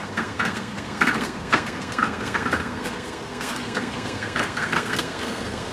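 Light, irregular ticking and clicking of bicycles being ridden along a sandy path.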